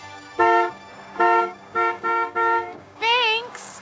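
Car horn honking four short blasts at one steady pitch, the last two close together. A voice calls out briefly near the end.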